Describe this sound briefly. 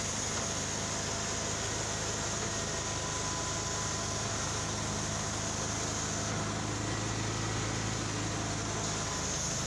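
Road line marking truck with water-based paint spraying equipment running steadily as it creeps along laying a dashed line: engine noise with the higher hum of its on-board machinery, its pitch shifting a little now and then.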